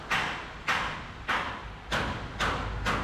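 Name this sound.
knocking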